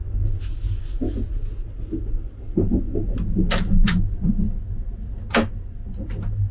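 Low rumble of the moving sleeper train, with a plastic shopping bag rustling about half a second in. Then a run of sharp clicks as the compartment door's lock and latch lever are worked, the loudest about five and a half seconds in.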